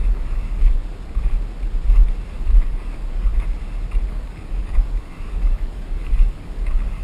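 Footfalls of a runner on a dry dirt trail, a regular patter of steps, under wind buffeting the microphone in gusty low rumbles.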